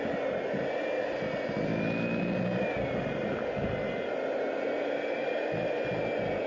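Electric mixer running steadily, beating icing sugar into butter for buttercream, with a high motor whine that drifts slightly up and down in pitch.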